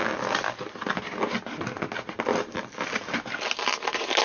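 Paper shipping label and cardboard of an Amazon mailer crinkling and tearing as they are pulled open by hand, in irregular crackles with a louder burst of tearing near the end.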